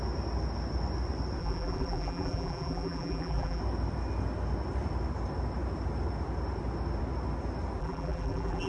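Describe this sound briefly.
Steady running noise of a JR East E233-0 series electric commuter train, heard from inside the car: a continuous low rumble with a thin, steady high whine.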